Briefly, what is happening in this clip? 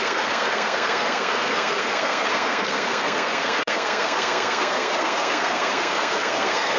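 Shallow stream running over rocks: a steady rush of flowing water.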